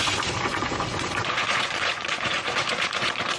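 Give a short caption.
Kimchi fried rice sizzling in a wok as a spatula stirs and scrapes it.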